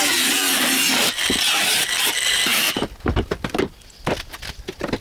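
Milwaukee angle grinder grinding the edge of a cut-out in a sheet-steel car floor pan, a steady hissing grind that stops about three seconds in. It is followed by a few light metal knocks and clatters as a steel patch panel is fitted into the hole.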